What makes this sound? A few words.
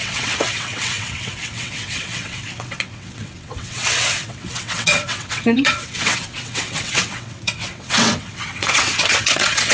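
plastic bag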